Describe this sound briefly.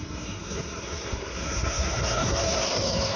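Electric ducted-fan whine of a Freewing radio-controlled model jet making a low pass.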